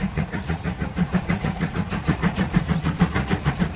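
Steam locomotive working under steam as it approaches. Its exhaust beats come in a quick, even rhythm and grow steadily louder.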